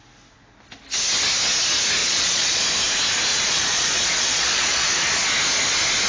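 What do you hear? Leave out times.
Diesel steam cleaner's wand spraying steam, a loud steady hiss.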